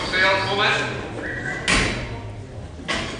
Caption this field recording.
This is the sound of rams being auctioned off after the Shetland Flock Book. The Flock Book is when crofters in Shetland bring their rams to the auction house to be judged and shown and entered into the flock book for the breed. This keeps a record of the genetic lines, and promotes the Shetland breed of sheep. After seeing all the available animals, crofters bid on new rams to put to their ewes over the winter, and sell their own best animals to other folks looking to do the same. It's an amazing opportunity to see some really fine examples of Shetland sheep, and the auction has an extraordinary and beautiful rhythm to it. It's also FAST! It's all about figuring out which rams will improve your flock and so the really good ones that have great genes go for a lot of money.